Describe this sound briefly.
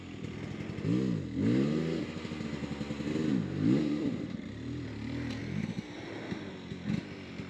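Sherco 300 SEF single-cylinder four-stroke dirt bike engine revving up and down at low speed as it crawls over rocks.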